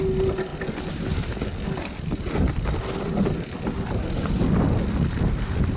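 Mountain bike rolling fast downhill over dry leaves and dirt: tyre crunch, bike rattle and knocks over bumps, with wind on the microphone. A short steady whine comes and goes several times, plainest right at the start and near the end.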